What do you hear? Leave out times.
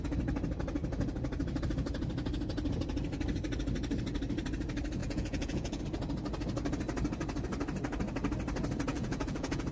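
Steam cog-railway locomotive of the Brienz Rothorn Bahn working, heard from a carriage it pushes: a steady, continuous rumble of the engine's exhaust, rack gearing and wheels on the rails.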